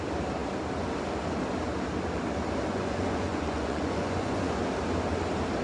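Steady, even rushing background noise with no distinct sounds in it.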